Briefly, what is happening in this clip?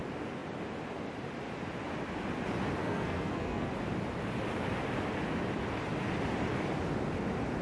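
Surf breaking and washing up a sandy beach, with wind buffeting the microphone.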